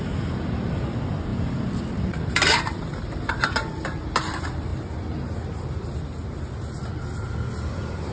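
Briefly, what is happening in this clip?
Stainless steel plates clinking.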